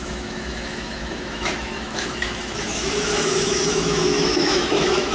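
iRobot Roomba i7+ robot vacuum running, a steady motor whir that grows louder about two and a half seconds in, with a few sharp knocks along the way.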